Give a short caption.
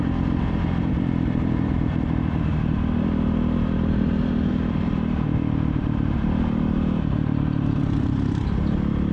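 A single-cylinder four-stroke dirt bike engine runs loud and steady on the trail. It revs up.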